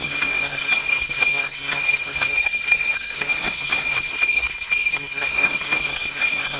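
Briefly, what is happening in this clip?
NOAA 19 weather satellite's APT downlink, FM-demodulated to audio: a steady high tone near 2.4 kHz under heavy hiss.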